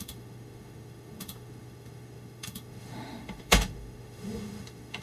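Scattered clicks of a computer mouse and keyboard, about one every second, the sharpest about three and a half seconds in.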